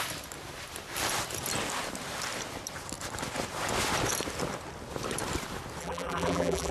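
Footsteps and rustling on dry leaf litter and twigs, coming in several crackly swells, the loudest near the end as clothing brushes close to the microphone.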